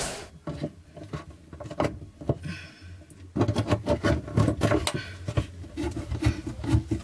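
Hands fitting a brass compression isolation valve onto white plastic Speedfit pipe: small clicks and rubbing, growing busier about halfway through.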